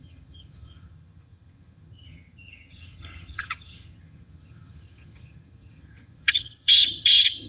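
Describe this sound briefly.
Male black francolin calling.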